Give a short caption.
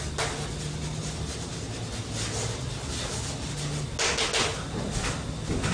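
Chalk tapping and scraping on a blackboard in short bursts as a word is written, over a steady low room hum.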